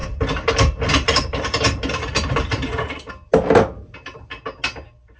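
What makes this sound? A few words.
ratchet wrench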